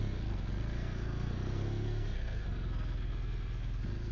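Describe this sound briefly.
BMW R1200GS boxer-twin motorcycle engine under way, its pitch rising and falling several times as the bike accelerates and changes gear.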